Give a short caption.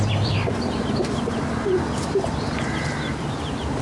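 Garden birdsong.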